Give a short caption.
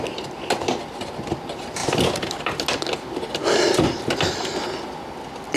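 Scattered clicks and sharp knocks of a screwdriver and metal parts as the Jeep TJ's upper grille mount is leaned on and worked into line.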